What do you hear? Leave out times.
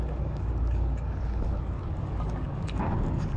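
A motor vehicle passes along the street.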